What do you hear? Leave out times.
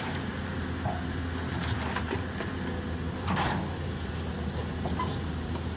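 Diesel engine of a Caterpillar 320D hydraulic excavator running steadily as the machine slews and lifts its boom, with a handful of short sharp clicks and knocks over the hum.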